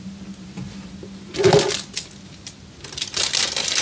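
Food packaging crinkling and rustling as it is handled. A brief rustle comes about one and a half seconds in, then a denser run of crackly crinkling from about three seconds on.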